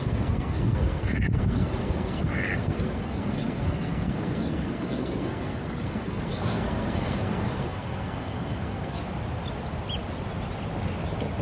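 Wetland birds calling: two short rasping calls, about one and two and a half seconds in, among many quick, high, thin chirps from small songbirds. A low rumble is heard near the start.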